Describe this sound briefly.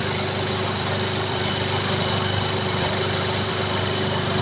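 J.P. Sauer WP151L marine reciprocating air compressor with finned, air-cooled cylinders, running steadily under pressure with a fast, even mechanical knocking clatter.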